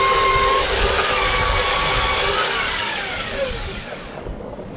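Electric facing tool (rotary trimmer) of an HDPE butt-fusion welding machine running, planing the pipe ends flat and square. About three seconds in it is switched off and spins down with a falling whine.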